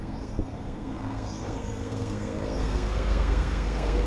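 Outdoor background: a steady low mechanical hum with a deeper rumble building about three seconds in, and a few short, high bird chirps over it.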